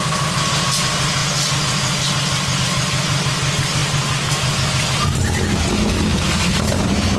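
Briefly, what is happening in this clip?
Subaru EJ18 1.8-litre flat-four engine idling steadily through a catless exhaust with a glasspack resonator and a large muffler tip.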